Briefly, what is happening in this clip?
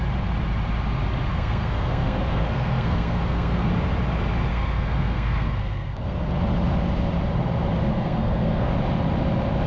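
Triumph Tiger 1200's three-cylinder engine running steadily under way, heard from the bike itself.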